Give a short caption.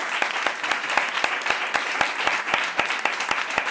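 Audience applauding, a dense, even clapping that goes on steadily.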